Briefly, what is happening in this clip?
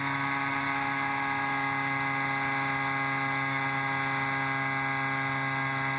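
Electric motor and propeller of a Dynam Cessna RC plane, heard up close from an onboard camera.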